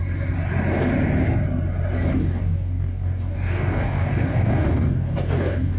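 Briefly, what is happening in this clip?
Truck engine running steadily, heard from inside the cab as a low drone while the truck drives slowly, with scattered short knocks and rattles.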